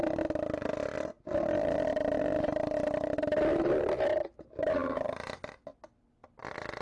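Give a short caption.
Battery-powered Norpro handheld mini whisk (milk-frother type) whirring as its spinning coil mixes green soap colorant in a plastic measuring cup.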